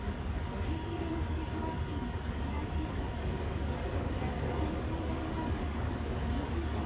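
Yokohama Municipal Subway 3000A-series train running through a tunnel, heard from inside its rear cab: a steady, loud, deep rumble of the car and its wheels on the rails.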